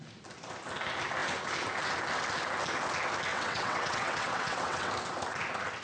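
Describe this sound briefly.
Audience applauding.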